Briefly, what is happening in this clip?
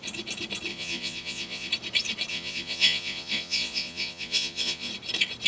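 A small needle file rasps back and forth over cured A+B epoxy putty fill on a glazed ceramic pitcher spout, making quick scratchy strokes.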